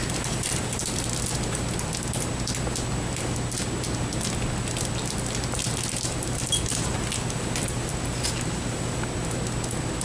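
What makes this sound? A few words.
puppy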